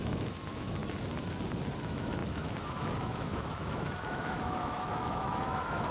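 Steady rumbling, rushing noise on an old film soundtrack, with several wavering high tones joining in about two and a half seconds in.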